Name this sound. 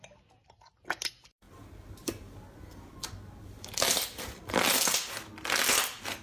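slime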